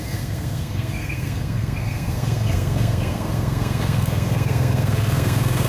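Low, steady engine rumble of a motor vehicle, growing louder toward the end, with short high chirps scattered through.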